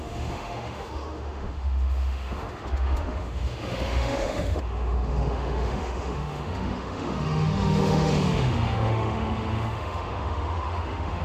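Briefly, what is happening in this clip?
Road traffic going by steadily.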